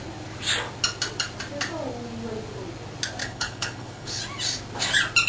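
Cockatiel chattering: runs of quick clicks, a low falling note about two seconds in, and a louder call near the end.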